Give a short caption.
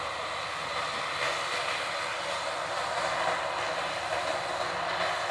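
Twin turboprop engines of a BAe Jetstream, Garrett TPE331s, running loud and steady as the aircraft rolls along the ground.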